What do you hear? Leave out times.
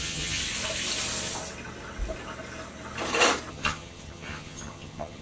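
Kitchen bowls, pans and utensils clinking and knocking in scattered sharp strikes.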